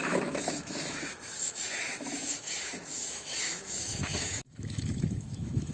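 Wet carpet being scrubbed by hand against concrete: a repeated rubbing and scraping. About three-quarters through it breaks off for an instant and goes on lower.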